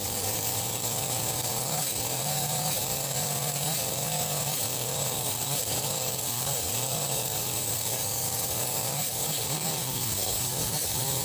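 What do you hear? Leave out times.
Gasoline chainsaw running under load, ripping lengthwise along a felled log to mill it into boards, its engine pitch wavering slightly as it cuts.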